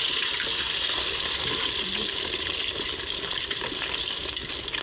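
Sliced potatoes sizzling in hot oil in a disco, a steel plough-disc frying pan: a steady hiss that eases slightly as it goes.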